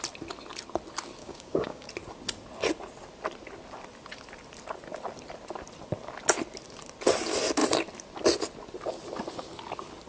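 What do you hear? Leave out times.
Close-miked biting and chewing of Chinese blood sausage in its soft casing, an irregular run of clicky, wet mouth sounds.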